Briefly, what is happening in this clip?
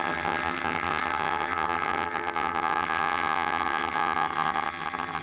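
A freight train rolling past.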